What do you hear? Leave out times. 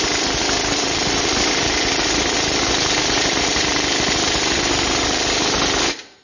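A 3/8-inch pneumatic air gun runs on the lower control arm bolts, giving them their final tightening with the car resting on its wheels so the bushings are not left in a bind.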